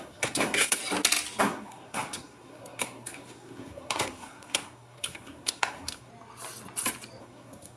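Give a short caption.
A person eating shredded bamboo shoots and rice by hand, mouth close to the microphone: irregular wet smacking and chewing clicks, with the rustle of the food being picked up and handled, over a faint steady hum.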